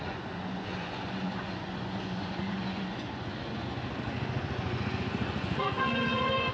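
BharatBenz heavy truck's diesel engine running steadily as the lorry turns through a hairpin bend, and near the end a vehicle horn blares for about a second.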